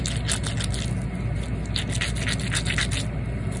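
Hands making quick, scratchy rubbing strokes in two runs, with a short pause between them and stopping about three seconds in. A low steady hum lies underneath.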